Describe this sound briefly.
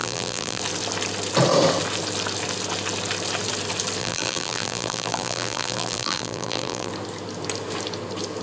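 Thick chicken curry gravy bubbling in a pot on the stove: a steady sizzling, crackling hiss with a few sharp pops.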